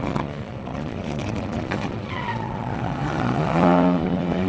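Rally car's engine revving hard as the car slides through a corner, with tyre squeal; the engine note rises and is loudest about three and a half seconds in as the car passes.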